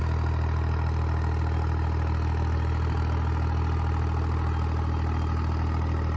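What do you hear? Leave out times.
Tractor's diesel engine running steadily at constant revs while pulling a harrow through ploughed soil.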